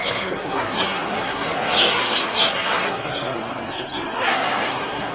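Birds chirping: short, high chirps, often dropping in pitch, in a quick cluster about one and a half seconds in and more scattered through the rest, over a steady outdoor background hiss.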